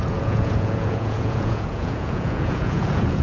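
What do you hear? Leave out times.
Wind buffeting the microphone in a steady low rumble, with bay waves washing against shoreline rocks.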